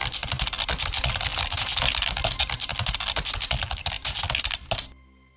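Fast typing on a computer keyboard, a dense run of key clicks that stops a little over four and a half seconds in.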